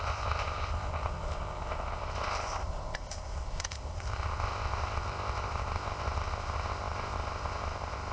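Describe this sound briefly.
Piper Cherokee 140's four-cylinder Lycoming engine and propeller running steadily, heard inside the cabin as a loud even drone.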